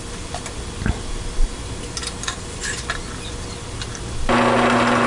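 A few faint ticks over quiet room tone, then near the end a drill press motor running with a steady hum cuts in abruptly.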